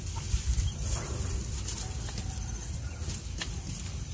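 A small group of quail in a straw-lined box: faint soft calls and rustling in the straw, over a steady low rumble.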